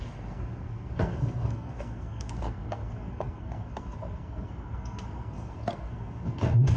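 Small clicks and knocks of a cardboard milk carton being handled and its plastic screw cap twisted open, over a low steady hum, with one louder dull thump about six and a half seconds in.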